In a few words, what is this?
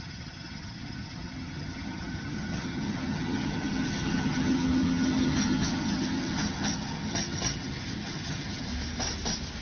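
train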